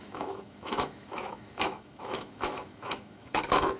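3D-printed plastic coin sorter's dial being turned by hand: a run of light clicks, a few a second, as it drags coins across the slotted plate. About three and a half seconds in, a louder clink as a coin drops into its tube.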